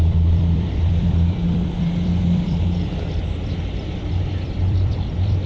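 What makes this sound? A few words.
engine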